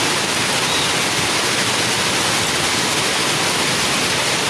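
A steady, even hiss of noise, with no separate sounds standing out from it.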